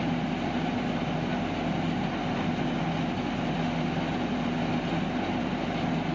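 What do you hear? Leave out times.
Tractor-powered rice mill running steadily while milling paddy: the Farmtrac tractor's diesel engine drives the huller and polisher at constant speed, giving an even machine hum with a steady low drone.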